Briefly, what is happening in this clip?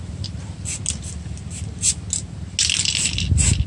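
Hand pruning shears snipping twigs off a dug-up yellow mai (Ochna) tree: a long series of sharp clicks and cuts, with the leafy branches rustling in short bursts as they are handled.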